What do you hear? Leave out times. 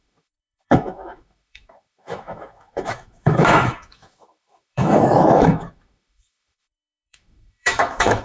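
Small knife cutting packing tape on a cardboard box: a few short cuts and scrapes against the cardboard.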